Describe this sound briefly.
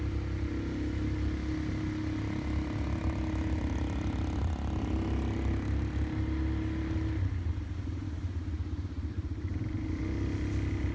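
ATV engine running under way.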